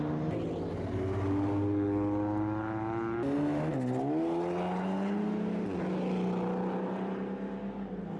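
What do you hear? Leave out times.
Car engines accelerating past.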